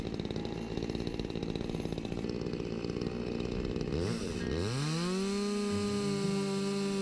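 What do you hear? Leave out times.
Makita EA3201S 32 cc two-stroke petrol chainsaw cutting apple-tree branches at high revs.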